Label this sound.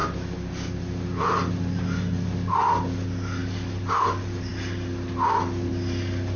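breathing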